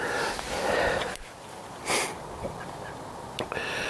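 A person's short sniff about two seconds in, with a sharp click before it and another faint click near the end.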